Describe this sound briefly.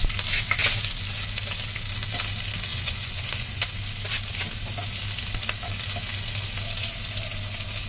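Chopped onions sizzling in hot oil in a non-stick frying pan as they go in, with a spoon clicking and scraping as they are stirred.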